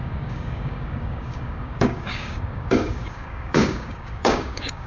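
A Helko Vario 2000 splitting axe with a 2300 g head strikes a large log round four times in quick succession, starting about two seconds in, a little under a second between blows. Each blow is a sharp chop into the wood.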